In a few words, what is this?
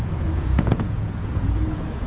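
fireworks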